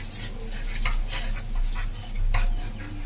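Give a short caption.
Litter of Doberman Pinscher puppies nursing and squirming against their mother: irregular soft scratching, shuffling and suckling noises, with the mother dog panting.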